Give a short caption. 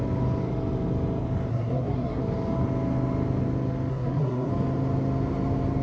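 KTM 1090 Adventure R's V-twin engine running at a steady cruising pace, with wind and road noise.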